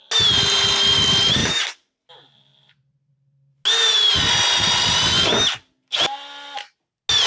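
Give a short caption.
Hercules brushless cordless hammer drill boring holes through a pressure-treated board with large wood bits.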